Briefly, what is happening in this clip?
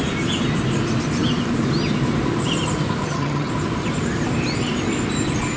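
Outdoor ambience: birds chirping here and there over a steady low background rumble.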